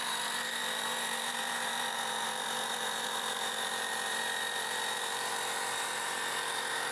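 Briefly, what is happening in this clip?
Portable cordless tire inflator's small electric compressor running steadily with a high whine while pumping up a Onewheel GT tire.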